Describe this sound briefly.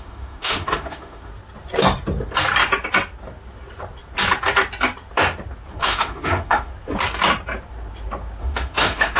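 Irregular sharp metallic clinks and clicks from tools and steel suspension parts being handled at a car's front hub and strut, about a dozen with brief ringing, some in quick little clusters.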